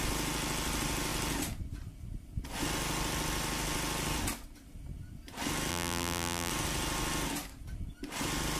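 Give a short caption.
Singer 20U industrial zigzag sewing machine stitching free-motion embroidery.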